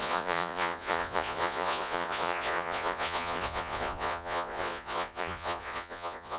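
Audience applause: a dense patter of many hands clapping that gradually fades out.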